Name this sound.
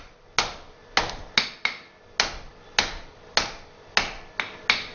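hammer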